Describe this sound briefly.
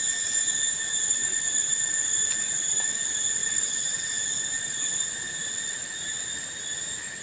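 Steady, high-pitched chorus of forest insects, several shrill tones held at once without a break.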